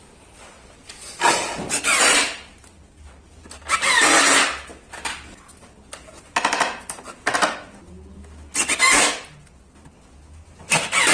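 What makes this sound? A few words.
wood cutting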